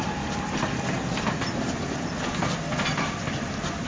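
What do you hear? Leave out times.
Train running on jointed track.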